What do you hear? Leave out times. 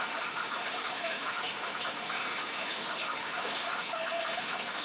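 Steady, faint trickling water of an aquarium's filter running.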